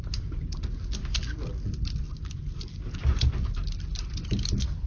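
Light rain pattering on the boat in many irregular sharp ticks, over a steady low rumble.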